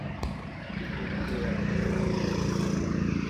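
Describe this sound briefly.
Road traffic.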